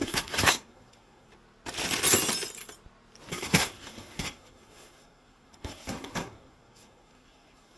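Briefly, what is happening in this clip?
Short knocks and rattles of plastic bins and scrap being handled.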